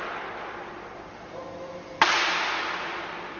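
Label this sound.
thrown object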